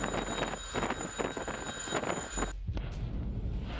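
A dense, crackling rush of wind-like noise, cut off suddenly about three seconds in by a deep rumble: the roar of a missile launch from a destroyer's vertical launching system.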